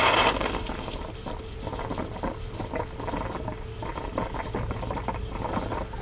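Open freshwater line sputtering out pink antifreeze mixed with air under pump pressure: a spray that tails off in the first half second into irregular spitting and spattering. The water pump is drawing air, so the line spits rather than flows.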